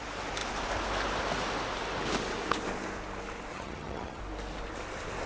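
Small waves washing onto a sandy beach, the surf swelling about half a second in and easing off later. There are two light clicks near the middle.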